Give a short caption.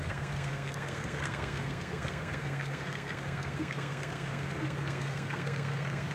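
Small waves lapping and trickling against a fibreglass bass boat's hull, over the steady low hum of the bow-mounted electric trolling motor.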